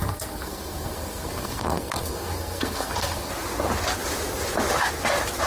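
Light clicks and knocks of a scale model truck being handled and set down on a display turntable. The loudest pair come about one and a half seconds in, and a few fainter clicks follow near the end.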